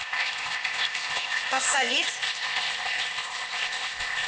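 Rice and toasted vermicelli in oil and water bubbling and sizzling in a hot frying pan over high heat, stirred with a silicone spatula, with many small clicks and pops. A brief squeak about two seconds in.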